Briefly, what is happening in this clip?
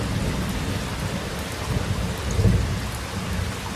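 Steady rain with thunder rumbling low several times.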